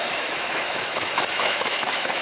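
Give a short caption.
Passenger coaches of a train rolling past on the rails.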